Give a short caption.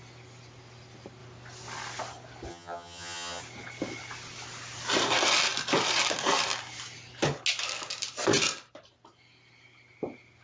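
Household handling noise as a cat room is tidied: rustling of fabric cat beds and toys being moved, with scattered sharp knocks and clicks.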